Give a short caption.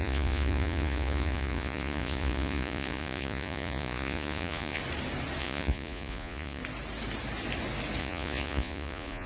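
Heavy tropical rain pouring down, a dense, steady hiss.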